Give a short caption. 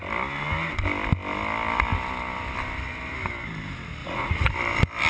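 Motocross bike engine revving up and down as the bike is ridden round a dirt track, its pitch rising and falling repeatedly. Wind rumbles on the helmet-mounted microphone, with sharp knocks throughout.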